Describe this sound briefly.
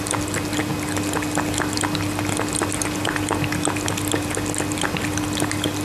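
A cat lapping water from a pint glass lying on its side.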